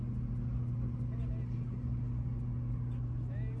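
Honda Acty 4WD mini truck's small engine running steadily at cruising speed, about 90 km/h, heard inside the cab over road and tyre noise. The engine note drops a little near the end.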